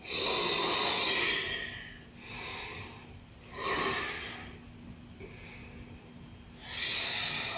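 A woman breathing deeply in time with squatting arm swings: about four long breaths, the first, about half a second in, the loudest.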